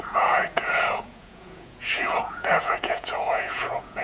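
A person whispering, in two phrases: one in about the first second, then a longer one from about two seconds in.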